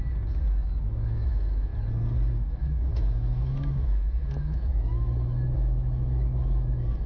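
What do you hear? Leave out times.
Jeep Cherokee XJ engine and road noise heard from inside the cab while driving on snowy streets: a steady low rumble with the engine note rising and falling repeatedly as it accelerates and shifts, and a few sharp clicks.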